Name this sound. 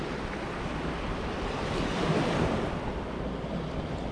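sea waves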